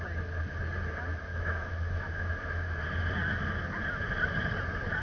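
Chairlift running under a riding chair: a steady high whine over a low hum, with a second, higher whine joining about halfway through.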